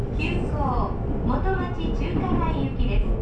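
Recorded onboard train announcement in a woman's voice, over the steady low rumble of the moving commuter train.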